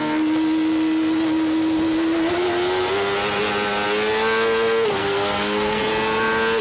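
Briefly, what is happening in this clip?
Fisher Fury sports car's engine at speed, heard from the open cockpit with wind rush, its note climbing slowly.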